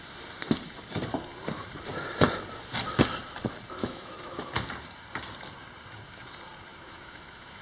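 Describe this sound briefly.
Footsteps over loose broken rock.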